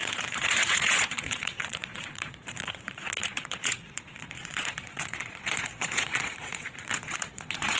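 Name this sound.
plastic bag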